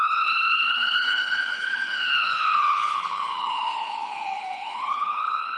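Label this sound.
ambulance siren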